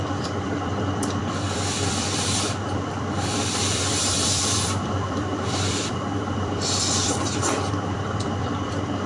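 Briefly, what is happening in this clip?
A person slurping pancit noodles.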